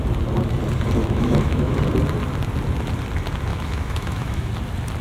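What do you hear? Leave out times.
Heavy rain falling.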